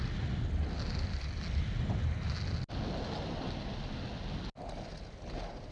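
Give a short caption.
Wind buffeting the microphone and the steady hiss and rumble of inline skate wheels rolling on asphalt.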